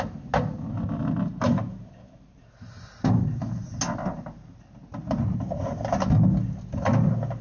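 Screwdriver prying at the plastic trim ring of a Maytag microwave door to pop its hidden clips: irregular clicks and knocks of metal on plastic, the loudest about six and seven seconds in.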